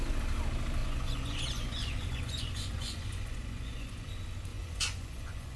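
Green parakeets giving a few short, high calls about one and a half seconds in, over a steady low hum, with a single sharp click near the end.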